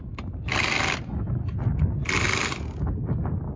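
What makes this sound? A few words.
impact wrench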